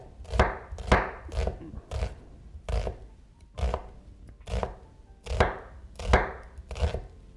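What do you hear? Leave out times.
Large kitchen knife slicing onions on a wooden cutting board.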